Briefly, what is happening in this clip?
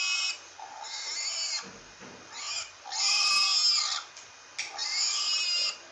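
Pigs squealing.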